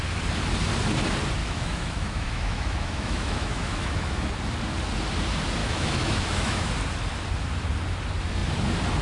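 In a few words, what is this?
sea waves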